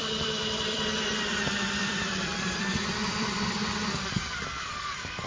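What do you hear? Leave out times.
Cordless drill motor, its battery removed and run straight from solar panels, spinning a propeller on a threaded-rod shaft.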